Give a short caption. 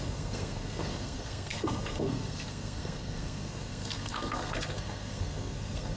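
Wine being poured from a bottle into glasses, with a few light clinks, over a steady low hum.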